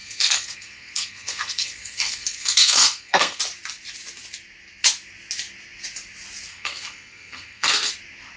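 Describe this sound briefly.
Light handling noises: scattered clicks, knocks and rustles as a G-scale model railway turnout is shifted about on a drill press table.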